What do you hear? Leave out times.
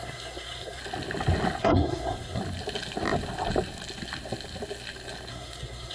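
Underwater water noise heard through a camera housing, a steady bubbling hiss.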